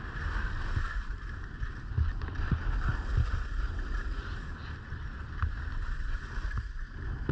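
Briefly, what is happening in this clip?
Wind buffeting the microphone of a camera moving fast downhill, a rough, gusting rumble, over a continuous hiss and scrape of edges sliding on groomed, packed snow.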